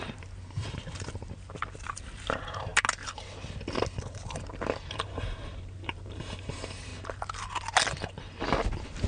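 Doritos tortilla chips crunching as they are bitten and chewed, a run of irregular crisp crunches, the loudest about two and a half and seven and a half seconds in.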